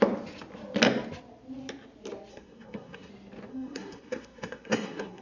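Phillips screwdriver working screws out of a motorcycle's plastic dash and windshield panel: irregular small clicks and scrapes of the bit on screw heads and plastic trim, with a few sharper knocks.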